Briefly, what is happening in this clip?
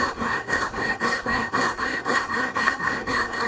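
Dovetail backsaw cutting a tail line in a board by hand.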